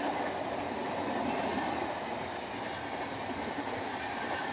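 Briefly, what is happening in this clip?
Indian Railways LHB passenger coaches passing at speed: a steady rush of wheels on rail.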